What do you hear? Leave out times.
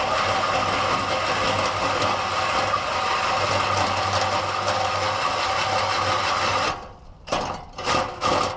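Power drill driving a hole saw through a steel truck bumper, the teeth grinding into the metal.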